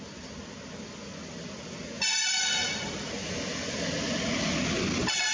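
A vehicle approaching with a steadily rising rumble, sounding its horn twice: a short blast about two seconds in, and another near the end.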